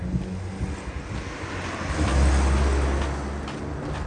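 A car passing on the street: its tyre and engine noise swells over about two seconds, with a low engine hum at its loudest, then fades away near the end.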